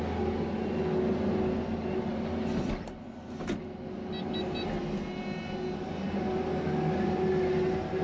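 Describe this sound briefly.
Diesel engine of a Kubota compact track loader running steadily, heard from inside the cab while it pushes through brush and clears ground. A higher tone above the engine hum comes and goes as the machine works.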